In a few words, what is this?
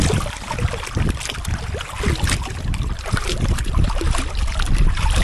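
wind, water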